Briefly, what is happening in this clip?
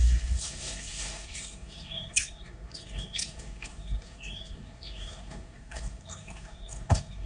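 Close-up eating sounds of batagor in peanut sauce.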